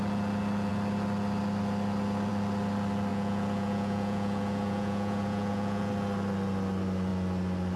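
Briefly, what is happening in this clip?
Caprice 21 ultralight's engine and propeller droning in flight, heard from the cockpit.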